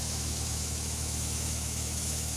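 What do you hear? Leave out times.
Kripal Agro paddy thresher running steadily while threshing rice, a steady engine drone under a loud high hiss.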